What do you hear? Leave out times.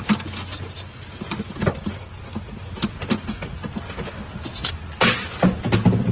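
Handling noise in a car's engine bay: scattered clicks, knocks and rubbing as a heater hose and wiring are moved by hand.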